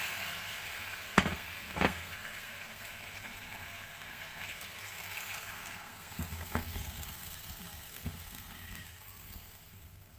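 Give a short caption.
Diced potatoes and minced beef sizzling in a frying pan.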